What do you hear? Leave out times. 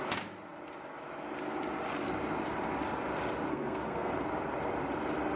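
Sugar paste slicing machine running with a steady motor hum.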